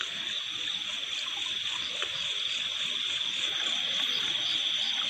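Steady high-pitched chorus of night insects, with faint water movement and a few small clicks from hands groping among stones in shallow water.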